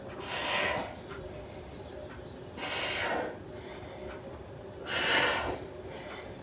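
A woman breathing hard during exercise: three forceful breaths, about two and a half seconds apart.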